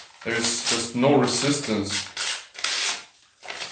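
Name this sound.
knife cutting paper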